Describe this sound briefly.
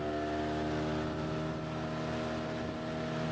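A small boat's motor running at steady cruising speed, with a stack of steady tones.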